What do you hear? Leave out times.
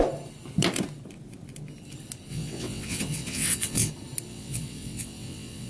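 Metal hobby-knife blade and tweezers clicking, tapping and scraping against a hard floor while picking through the charred remains of a burnt SD card, with scattered sharp clicks.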